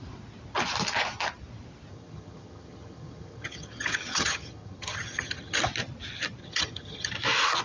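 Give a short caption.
Paper pages of a hand-drawn picture book rustling and scraping as they are handled, in short scattered bursts with a few clicks.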